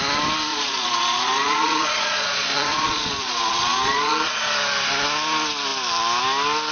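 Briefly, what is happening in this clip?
Backpack brush cutter engine running at high speed while its blade cuts ripe rice stalks.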